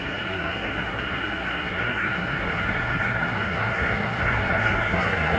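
Tōbu 50070-series electric commuter train pulling out of an underground station and accelerating: its traction motors give a steady whine over the rumble of wheels on rail. Near the end a lower motor tone starts rising as the train gains speed.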